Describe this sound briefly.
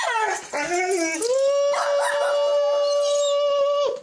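Dog howling in two long, steady notes.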